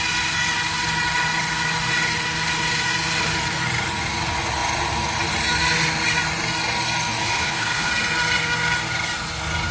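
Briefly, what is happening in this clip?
Model helicopter's motor and spinning rotor running steadily on the ground, gradually getting louder, without lifting off.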